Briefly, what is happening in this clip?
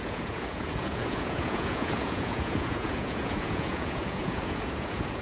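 Floodwater rushing and sloshing around a Jeep driving through a flooded road: a steady, even wash of water noise.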